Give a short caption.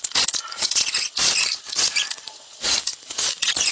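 Rapid, irregular clicks and rattles of screws and a cordless drill/driver being handled while the back boards of a pine chair are tacked in place.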